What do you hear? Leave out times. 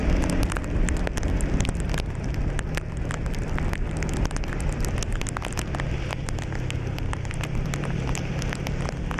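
A vehicle's engine running low while driving, its pitch shifting a few times, under a dense crackle of raindrops striking the vehicle and the hiss of tyres on a wet road.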